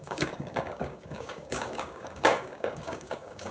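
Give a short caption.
Kittens playing on a wooden floor.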